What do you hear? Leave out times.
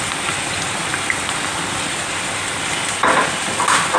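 Corn vermicelli, pak choi and egg sizzling steadily in a wok over high heat.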